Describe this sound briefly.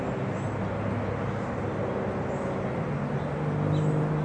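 Bald eagle giving a few short, high-pitched chittering calls.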